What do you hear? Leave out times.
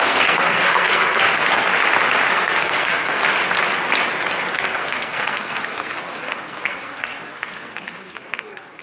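Audience applauding steadily.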